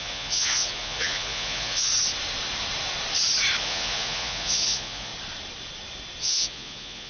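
Quick, sharp breaths hissing into a helmet boom microphone about every second and a half, six in all, over a steady intercom hiss: a jet passenger's anti-G straining breaths while the jet pulls G in a break turn.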